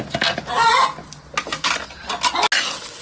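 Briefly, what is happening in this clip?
Hens clucking again and again nearby.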